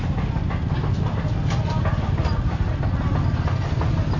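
Busy street-market ambience: a steady low rumble of motorbike engines, with scattered clicks and clatter and background voices.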